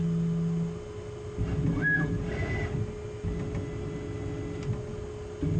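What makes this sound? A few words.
CNC mill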